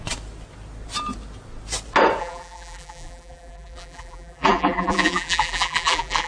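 Vases and glassware handled on a table: one sharp knock with a short ring about two seconds in, then a run of light clinks and clatter from about four and a half seconds in.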